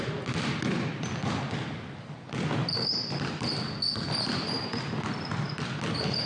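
Basketball dribbled and bouncing on a hardwood gym floor, a run of irregular sharp bounces. From about halfway through, sneakers squeak repeatedly on the floor over the bouncing.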